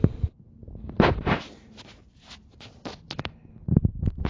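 Irregular knocks and scuffs, about a dozen short hits in a few seconds, loudest about a second in and again near the end.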